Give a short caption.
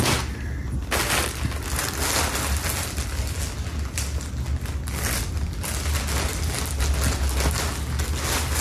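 Clothing and plastic packaging rustling and crinkling as garments are handled and a plastic-bagged item is opened.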